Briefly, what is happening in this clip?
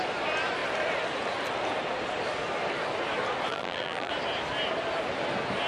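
Ballpark crowd chatter: a steady hum of many voices from the stands, with no single sound standing out.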